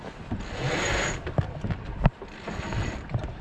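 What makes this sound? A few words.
halyard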